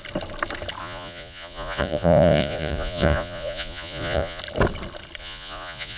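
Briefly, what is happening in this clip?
Underwater water noise picked up through an action camera's waterproof housing: irregular swishing and gurgling with knocks and bumps from the diver's movement and handling of the speargun and speared fish, over a faint steady high whine.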